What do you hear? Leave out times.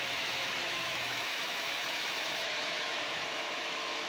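Homemade band sawmill ripping a mahogany log.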